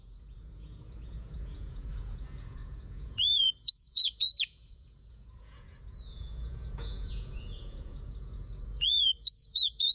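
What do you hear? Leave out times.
Female oriental magpie-robin calling.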